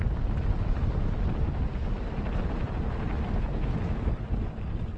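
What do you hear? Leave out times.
Wind rushing over the microphone of a mountain bike in motion on a trail, a steady low buffeting with scattered small ticks and knocks from the bike over the ground.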